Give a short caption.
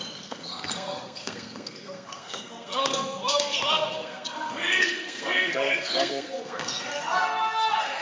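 A basketball bouncing repeatedly on a hardwood gym floor during play, mixed with indistinct voices of players and spectators.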